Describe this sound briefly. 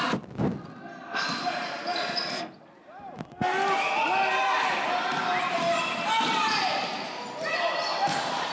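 Basketball being dribbled and bouncing on a hardwood gym floor during play, with players and coaches calling out, all echoing in a large hall.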